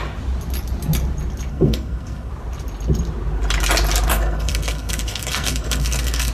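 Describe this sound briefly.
Small metal lock parts and keys handled by hand, clicking and jangling together.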